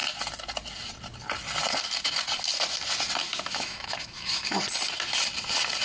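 A tightly sealed paper envelope being pulled open by hand: dry rustling and crinkling of paper with many quick small clicks, busiest from about one and a half seconds in.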